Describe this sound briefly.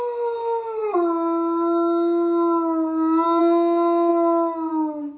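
A large white dog howling.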